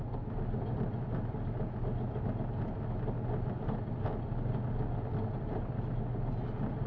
berlin, ohlauer str., waschsalon - tumble dryer
tumble dryer tumbling and drying. contact mic recording
Berlin, Germany